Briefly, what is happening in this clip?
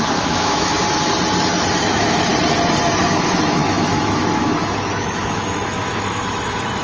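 Automatic abrasive belt grinding machine running, its sanding belt grinding the welded seam of a stainless steel kitchen sink: a loud, steady, hissing grind.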